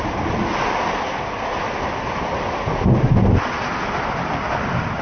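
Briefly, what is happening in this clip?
Storm wind rushing steadily against a corrugated-tin house.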